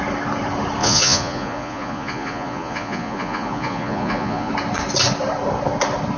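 Water droplets sizzling on a hot electric hotplate: short, sharp hissing bursts about a second in, twice close together about five seconds in and once more near the end, with faint ticking between them and a steady low hum underneath.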